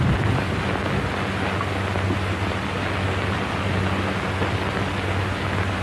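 Steady hiss with a low hum from an early sound film's worn soundtrack, with a few faint ticks.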